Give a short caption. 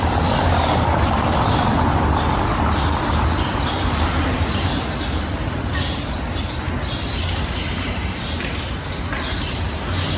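City street traffic.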